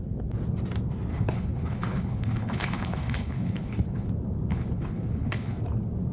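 Starbucks paper pastry bag crinkling and rustling as it is handled, in irregular crackles from about half a second in, over a steady low room hum.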